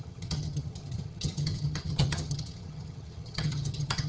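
Computer keyboard typing: short, irregular bursts of key clicks with pauses between them.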